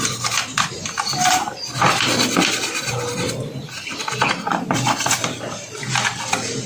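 Plastic housing of a Honda Civic EG instrument cluster being scrubbed by hand to clean off mud, making irregular scratchy rubbing with small clicks and scrapes.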